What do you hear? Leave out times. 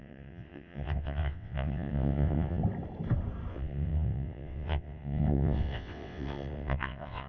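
Underwater dive audio.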